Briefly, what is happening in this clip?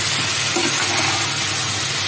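Whole baby eggplants and potato pieces sizzling steadily as they fry in masala in a pan, stirred with a spatula that knocks against the pan a few times.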